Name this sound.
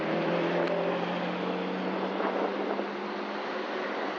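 sports car engine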